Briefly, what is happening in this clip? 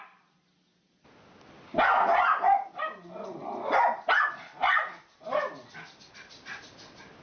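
Miniature schnauzer barking in several bursts of quick barks, with quieter stretches between the bursts.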